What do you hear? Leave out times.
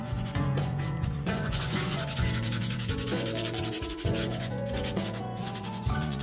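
Sandpaper rubbed by hand over a hard black plastic fender in quick back-and-forth strokes, smoothing the plastic for repair.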